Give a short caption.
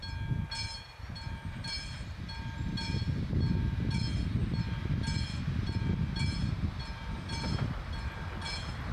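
Vintage M131.1 railcar approaching along the track, its engine and running gear rumbling and growing louder.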